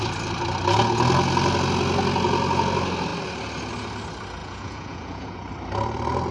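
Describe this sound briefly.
JCB 3DX backhoe loader's diesel engine running under load.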